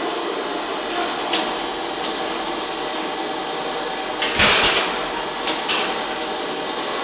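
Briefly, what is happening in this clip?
P2S 36-4 tunnel pasteurizer running: a steady mechanical noise.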